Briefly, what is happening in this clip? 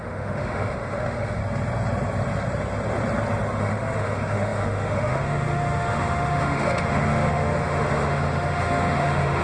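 A boat's twin outboard motors running at low throttle as the boat turns in place under joystick control, with propeller wash churning.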